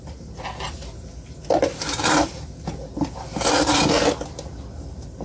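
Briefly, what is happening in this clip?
Metal spoon scraping and scooping sugar out of a plastic container. There are two spells of gritty scraping.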